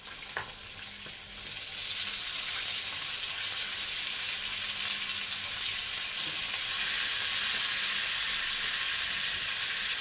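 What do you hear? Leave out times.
Bhetki fish head and bone pieces sizzling in hot oil in a frying pan.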